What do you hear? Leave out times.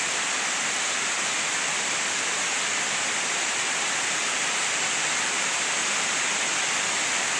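Heavy typhoon rain pouring steadily onto concrete, puddles and the road, a dense, even hiss with no let-up.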